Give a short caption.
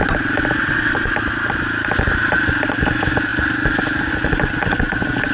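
Yamaha TT-R125 dirt bike's air-cooled single-cylinder four-stroke engine running at low trail speed, with frequent knocks and rattles from riding over rough ground.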